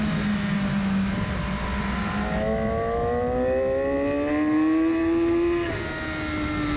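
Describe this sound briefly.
A 2019 BMW S1000RR inline-four engine with an Akrapovic exhaust, running hard at full throttle.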